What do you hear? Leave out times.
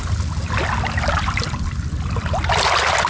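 Water sloshing and washing.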